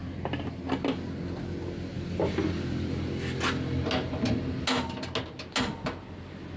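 A dozen or so sharp, irregular clicks and knocks from a gas stove's control knob being turned to light the burner under a wok of oil, the loudest a little under five and six seconds in.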